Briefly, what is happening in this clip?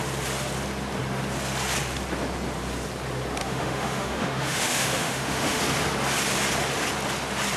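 Wind buffeting the microphone and choppy waves splashing against a boat's hull.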